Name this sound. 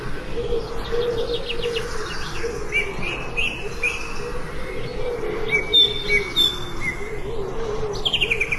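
bird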